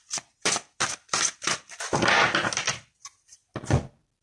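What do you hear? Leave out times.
A deck of reading cards being shuffled by hand: a long run of quick papery slaps and flicks.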